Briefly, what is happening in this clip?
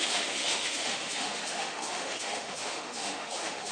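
Industrial egg-breaking machine running: a steady clatter of many fine, rapid clicks over a constant noise.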